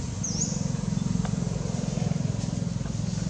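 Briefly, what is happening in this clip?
Outdoor ambience: a steady low rumble.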